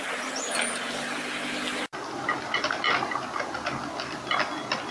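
A utensil stirring waffle batter in a glass bowl, mixing milk into the flour. From about two seconds in it gives light, irregular clicks and taps against the glass.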